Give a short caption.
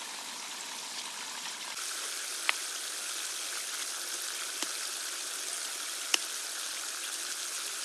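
Steady rush of running water.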